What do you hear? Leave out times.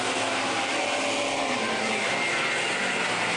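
Racing kart engines running at race pace, their pitch wavering up and down.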